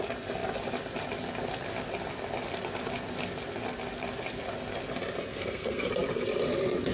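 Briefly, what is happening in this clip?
Pork ribs and prunes simmering in a stainless steel pot, a steady bubbling.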